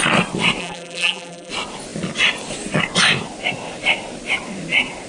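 A small dog panting in quick short breaths, about two to three a second, after a sudden loud burst of sound right at the start.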